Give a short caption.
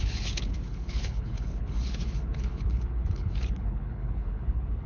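Scattered short scraping and rustling noises over a steady low hum inside a car.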